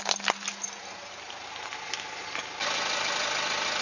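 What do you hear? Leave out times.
Car tyre rolling slowly over gritty concrete and crushing small plastic toys: sharp cracks and crunches as the plastic breaks, over the car's idling engine. This comes in three separate runs, each a stretch of steady gritty rolling noise with a cluster of cracks.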